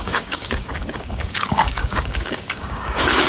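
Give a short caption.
A person eating cooked houttuynia (fish mint) leaves and stems with rice: several short, loud slurps as mouthfuls are sucked in, with chewing and small clicks of the mouth between them.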